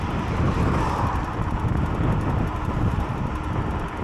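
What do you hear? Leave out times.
Wind buffeting the microphone while riding a Teverun Blade GT II electric scooter at a steady speed, over a steady motor hum.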